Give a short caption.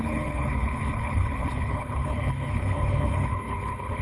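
Onboard sound of a racing motorcycle lapping a circuit at speed: the engine revs up through the gears.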